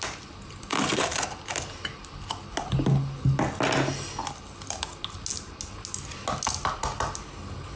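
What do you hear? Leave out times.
A kitchen knife cutting around the stem of a green pepper and working out the core.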